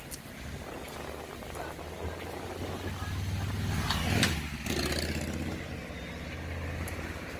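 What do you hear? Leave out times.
A motor vehicle drives past close by.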